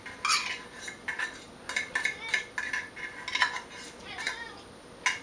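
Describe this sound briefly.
Long-haired domestic cat meowing repeatedly in short calls, begging for the wet cat food being served, over clinks and scrapes of a utensil scooping food from a can onto a plate.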